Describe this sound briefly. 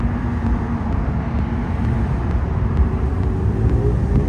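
Road traffic.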